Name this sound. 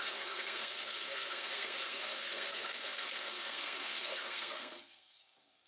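water tap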